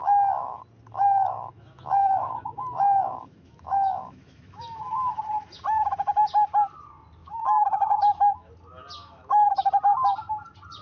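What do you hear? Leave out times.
Zebra dove (perkutut) cooing.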